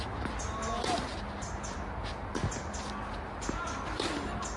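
Tennis ball struck by rackets during play: two loud, sharp hits about three seconds apart, with fainter hits and bounces between them.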